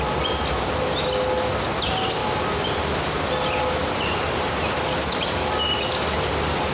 Poznan, Naramowice district, nature reserve "Zurawiniec" - bells and trees
pulsing sound of distant church bells spilling over the trees. peaceful, rustling forest ambience on a sunny Sunday.
Poznan, Poland